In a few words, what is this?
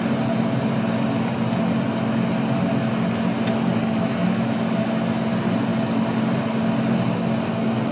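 machine hum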